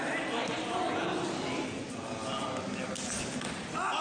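Wrestlers scuffling on a gym mat: a few sharp knocks, slaps or shoe squeaks about three seconds in, over a steady murmur of faint background voices in a large hall.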